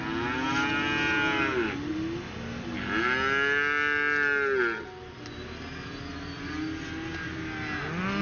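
Cattle mooing close by: three long moos, each rising and then falling in pitch. They are heard over the low steady hum of a vehicle, from inside its cab.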